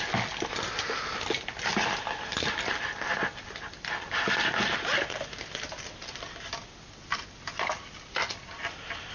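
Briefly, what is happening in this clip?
Rustling of a soft pouch and light, scattered clicks and knocks as plastic logic-analyser probe pods and their ribbon cables and leads are handled and pulled out of it.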